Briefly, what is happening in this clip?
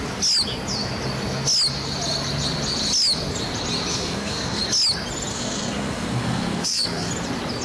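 White-eyes calling.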